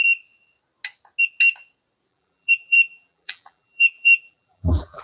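A handheld infrared thermometer beeping as it takes readings: four double beeps, about one every second and a half, with light clicks between them. A rustle of handling comes near the end.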